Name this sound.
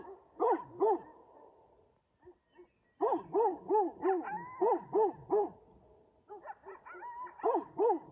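dog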